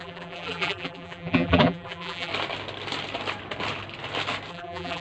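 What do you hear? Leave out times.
Plastic instant-noodle packet crinkling and rustling as it is handled and opened.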